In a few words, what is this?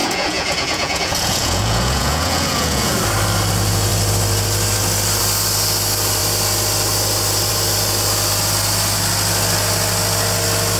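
diesel engine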